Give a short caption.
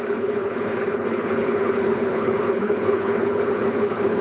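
Single-engine light propeller aircraft's engine and propeller droning steadily at cruise, heard inside the cabin.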